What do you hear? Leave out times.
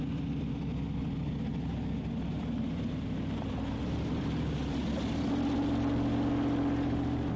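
A motor vehicle's engine running continuously, its pitch shifting up and down a few times.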